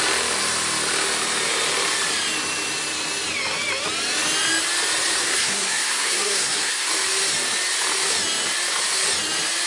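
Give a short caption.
Corded electric drill in a homemade wooden mortising jig running and boring into a wooden beam; its whine sags in pitch again and again as the bit is pushed into the wood.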